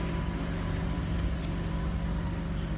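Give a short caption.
A cat licking paste from a squeeze-tube cat treat: faint, irregular clicks of tongue and mouth over a steady low hum.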